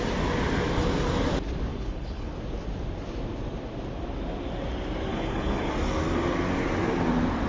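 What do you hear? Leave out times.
Road traffic noise heard from a moving bicycle on a city street: cars running past, with a steady low rumble.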